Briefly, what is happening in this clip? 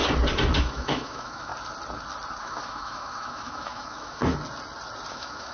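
A spoon tapping and scraping against the pot as foam is skimmed off a simmering braise.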